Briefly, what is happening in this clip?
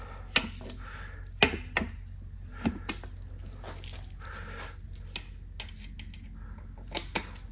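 Loose steel valve cover bolts clinking and rattling as they are handled and threaded in by hand.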